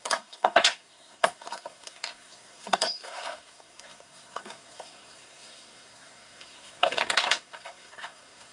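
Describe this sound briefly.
Scattered clicks and clanks of aluminium moka pot parts and hand tools being handled and set down on a wooden tabletop.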